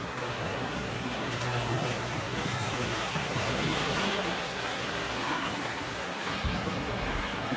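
Small waves breaking and washing up a sandy shore, swelling about halfway through and then easing, with wind rumbling on the microphone near the end.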